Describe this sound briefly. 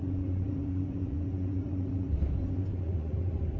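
Caterpillar 320C hydraulic excavator's diesel engine running steadily under working load while it digs soil and dumps it into a truck. A strong low hum holds throughout, with a higher steady tone that drops out and comes back several times.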